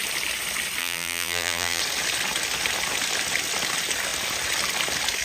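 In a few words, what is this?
pouring water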